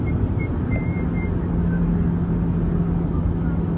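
Car driving at highway speed, heard from inside the cab: a steady rumble of tyre and engine noise, with a steady hum that comes in about a second in.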